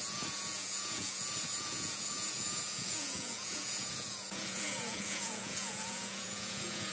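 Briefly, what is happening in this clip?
Handheld power sander running on pine, its pitch wavering as it is pressed against the wood.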